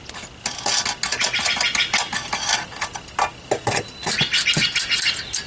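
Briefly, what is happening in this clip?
Hands working the metal air cleaner lid and air filter on a 1993 Chevrolet K3500 pickup's engine: clicks, rattles and scrapes as the lid is undone and lifted and the filter element is pulled out.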